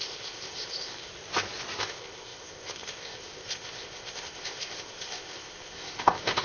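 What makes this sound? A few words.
taps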